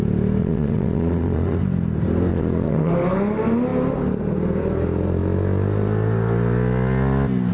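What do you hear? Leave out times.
Yamaha YZF-R125's single-cylinder 125 cc four-stroke engine revved hard while riding, its pitch climbing and falling several times as it accelerates and eases off.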